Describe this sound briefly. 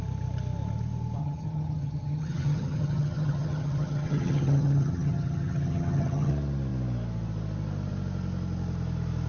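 Off-road buggy's engine revving in repeated swells as it climbs a steep dirt bank, several rises and falls in pitch.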